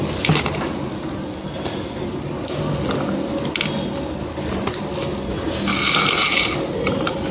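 Plastic basket-weaving wire being handled and threaded through a woven handle: scattered light clicks and ticks, then a longer scratchy rustle about five and a half seconds in as a long strand is drawn through and pulled tight.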